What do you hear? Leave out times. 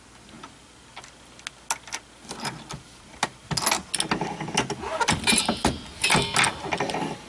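Irregular metallic clicks, clinks and short rattles of loose brass 9mm cartridge cases, copper-plated bullets and reloading-press parts being handled.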